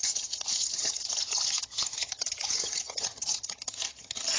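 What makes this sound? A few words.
card pack wrapper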